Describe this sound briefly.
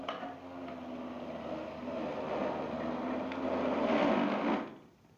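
Electric juicer's motor running as it grinds carrots.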